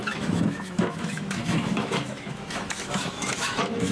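Volvo backhoe loader's diesel engine running under load as its excavator bucket digs into the old embankment base. Broken chunks of the old base clatter and scrape against the bucket, with a sharp knock about a second in.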